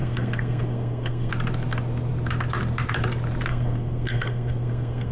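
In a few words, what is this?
computer keyboard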